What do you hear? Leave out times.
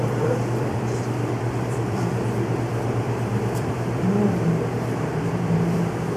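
Steady low hum under a constant hiss, with faint voices murmuring in the background.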